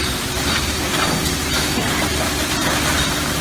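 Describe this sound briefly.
Oyster shell processor running: a vibrating hopper shakes wet oyster shells down into a spiral auger that feeds a hammer mill. A steady mechanical din with a low hum and a noisy wash of shells, broken by a few sharper knocks.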